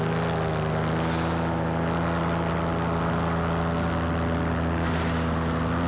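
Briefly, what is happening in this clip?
Paramotor's two-stroke engine and propeller running steadily in flight.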